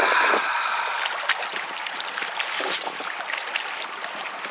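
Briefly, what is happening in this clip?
Strong gusty wind and choppy river water lapping against the concrete bank blocks.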